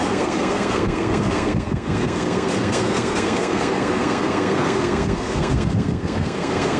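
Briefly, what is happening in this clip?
Ore train hopper wagons passing close by on the next track, their wheels clattering and knocking over the rail joints, heard from an open train window.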